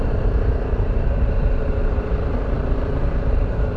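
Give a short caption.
BMW G310GS single-cylinder motorcycle engine running steadily while riding on a rocky dirt mountain track, with heavy wind rumble on the microphone.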